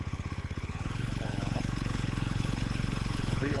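Jawa 42's single-cylinder engine running under way, a rapid even pulsing that quickens and grows louder about a second in as the revs rise.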